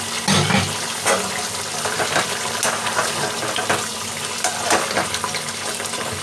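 Thick mutton curry simmering and sizzling in a kadai while a spatula stirs it, knocking and scraping against the pan several times, loudest about half a second in.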